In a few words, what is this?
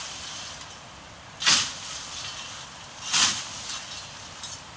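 scythe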